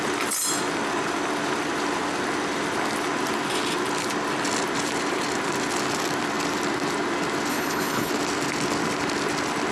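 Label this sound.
frying pan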